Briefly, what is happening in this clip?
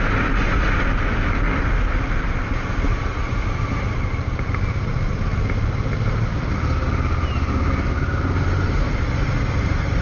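Motorcycle on the move, heard from the rider's camera: wind rush and tyre noise over the engine.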